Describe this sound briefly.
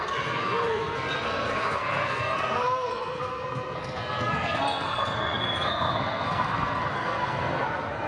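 A basketball bouncing on a hardwood gym floor, with short sneaker squeaks from players running. Under it runs a steady chatter of voices, echoing in the large hall.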